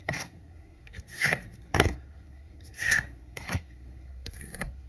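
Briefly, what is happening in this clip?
Pokémon trading cards being slid one by one off the front of a small stack and onto the back, the cards rubbing past each other in about ten short, faint swishes.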